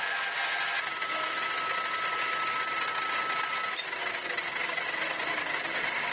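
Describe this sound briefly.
Drill press running.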